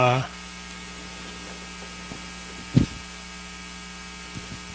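Steady electrical mains hum carried by the microphone and PA system. A short spoken sound comes at the very start, and a single low thump about three seconds in.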